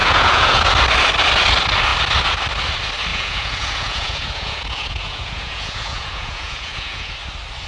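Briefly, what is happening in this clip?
Rushing hiss of gas venting from a Falcon 9 rocket and its pad.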